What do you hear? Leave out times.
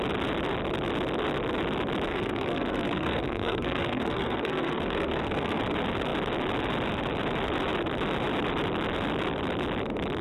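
Steady rushing rumble of a fast sledge descent: wind buffeting the microphone and the wooden sledge's runners scraping over packed snow.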